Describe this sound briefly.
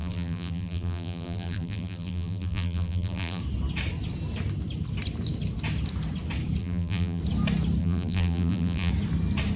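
Baby otter chirping while it eats raw catfish.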